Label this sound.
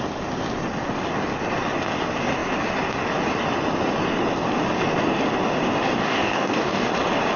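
bengal fountain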